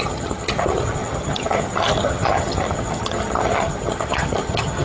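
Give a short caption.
Close-miked chewing and mouth sounds of a person eating luchi with mutton curry by hand. Many sharp, irregular clicks and smacks run through it.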